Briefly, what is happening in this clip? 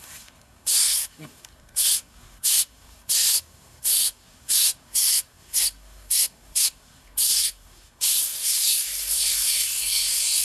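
Aerosol spray can hissing as it sprays black protective coating onto a tree trunk's bark.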